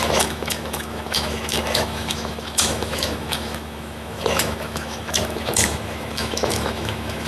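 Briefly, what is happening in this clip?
Close-miked chewing of fish curry and rice: soft wet mouth sounds with scattered sharp smacks and clicks.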